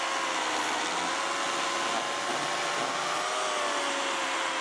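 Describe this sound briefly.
Oregon CS1500 corded electric chainsaw running with a steady whine while cutting into a log.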